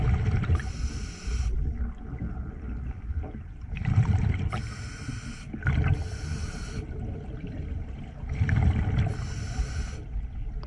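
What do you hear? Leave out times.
Scuba regulator breathing underwater.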